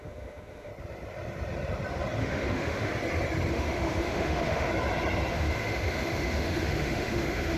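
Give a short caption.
A freight train of tank wagons passing close by behind an electric locomotive.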